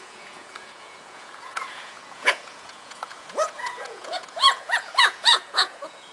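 Four-week-old puppies yelping and squealing while they wrestle: a sharp yelp about two seconds in, then a quick run of high yelps that rise and fall in pitch near the end, about three a second.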